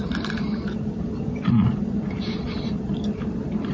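Chewing of a crispy breaded chicken bite: faint, irregular crunches close to the mouth, with a short 'mm' about halfway through.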